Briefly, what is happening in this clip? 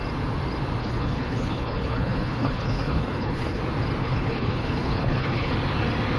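Crickets chirping in a steady, regular rhythm.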